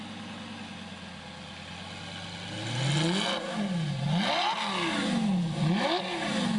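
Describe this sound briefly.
Lamborghini Gallardo Superleggera V10 through an aftermarket LOC exhaust, idling steadily.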